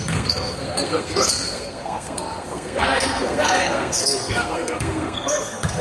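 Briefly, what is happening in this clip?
A basketball dribbled and bouncing on a gym's hardwood floor during play, mixed with players' and spectators' voices in the echoing hall.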